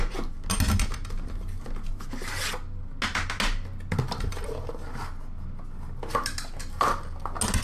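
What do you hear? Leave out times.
A box of trading cards being opened by hand, with its cardboard packaging and pack wrapper tearing and rustling. Many short sharp tears, crinkles and small knocks come one after another.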